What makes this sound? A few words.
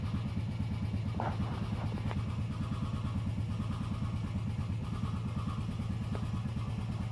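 ATV engine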